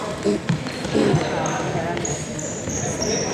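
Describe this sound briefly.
Basketball game in an echoing gym.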